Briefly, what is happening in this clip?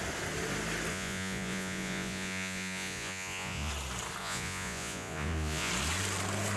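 Toyota Hilux pickup's engine running as it crawls through mud and drives close past, the revs rising and falling again and again. Other off-road vehicles' engines run behind it.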